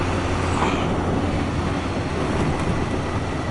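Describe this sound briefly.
Motorcycle engine running steadily at a cruise, with a constant low hum under the rush of wind on the bike-mounted camera's microphone.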